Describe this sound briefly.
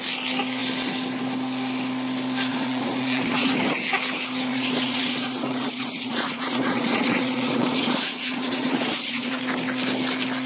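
Vacuum excavator sucking soil and stones up a wide suction hose: a steady rushing hiss over a constant low hum from the machine, with grit crackling as it goes up the hose.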